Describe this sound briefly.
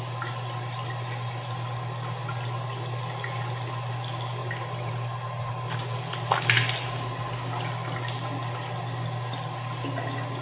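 Tap water running steadily into a bathroom sink.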